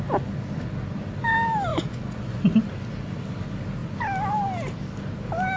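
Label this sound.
cat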